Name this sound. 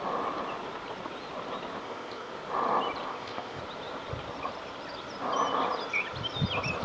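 chamois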